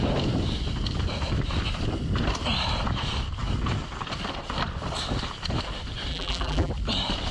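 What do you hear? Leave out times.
Mountain bike running fast down a rough dirt trail: wind rushing over the camera microphone, with the tyres and the bike rattling and knocking over bumps.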